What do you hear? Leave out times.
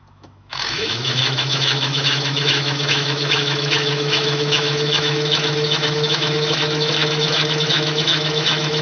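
Electric scooter hub-motor wheel turning the motorbike's back wheel for the first time.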